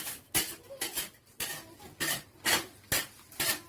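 Flat metal scraper striking and scraping across a candy slab, about two strokes a second, as hot sugar syrup for jav mittai is turned and folded to cool.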